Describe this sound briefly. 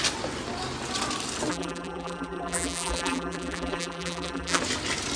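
Fish broth simmering in a wok.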